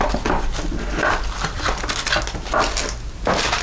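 Plastic wrapper of a trading-card pack crinkling and tearing as it is opened by hand: scattered faint crackles with a few sharper ticks.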